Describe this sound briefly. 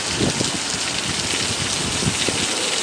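Heavy rain pouring onto a cobblestone street: a steady hiss with scattered close drop splashes.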